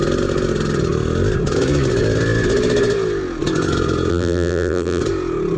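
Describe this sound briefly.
1983 Maico 490's two-stroke single-cylinder engine running under load while riding, its revs rising and falling with the throttle. Scattered knocks and rattles come from the bike over rough ground.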